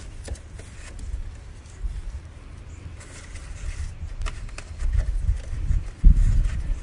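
Handling of a wiring harness and push-on electrical connectors at a hydraulic solenoid valve block: scattered small clicks and rustles over a low rumble, with one louder thump a little past five and a half seconds in.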